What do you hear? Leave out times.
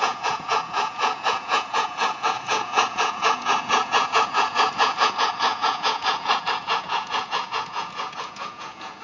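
Steam-locomotive sound from the DCC sound decoder in a Hornby rebuilt W1 model locomotive, playing the SWD A4 sound file through a bass-enhanced speaker.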